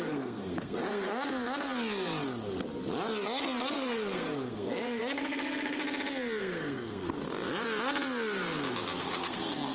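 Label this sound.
car engine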